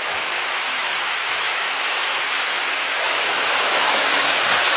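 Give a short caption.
Model train, a model of the 060-EA electric locomotive hauling passenger coaches, running on the layout's track.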